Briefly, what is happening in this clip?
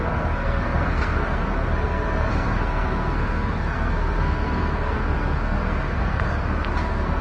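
Steady low rumble of a 2002 Chevrolet Silverado K3500 service truck's engine idling.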